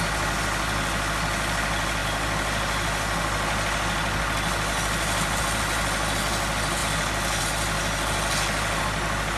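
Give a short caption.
A steady, unchanging machine drone with a constant low hum, under an even hiss of water spraying from a high-pressure jet onto substation insulators.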